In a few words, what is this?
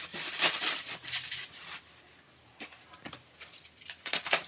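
bubble wrap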